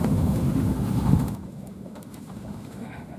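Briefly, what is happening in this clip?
Wind buffeting the microphone as a low rumble, with faint voices in the background.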